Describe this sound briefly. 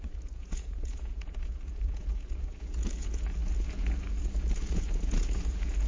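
Hardtail mountain bike riding along a dirt trail, heard from a camera on the bike or rider: wind buffeting the microphone as a steady low rumble, with tyres crunching over gravel and the bike rattling in scattered clicks.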